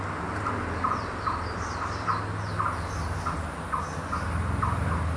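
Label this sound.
bird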